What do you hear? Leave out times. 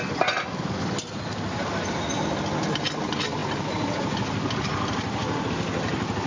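A steady engine hum with a light noise haze, and short clinks and scrapes of a metal ladle against an iron kadai as appam is cooked.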